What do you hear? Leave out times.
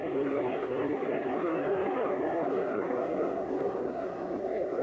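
Boeing 767-300 airliner's twin turbofan engines at takeoff thrust during lift-off and climb-out.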